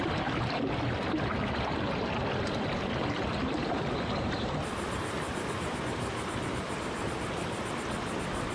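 Creek water gushing over a small dam: a steady rushing splash.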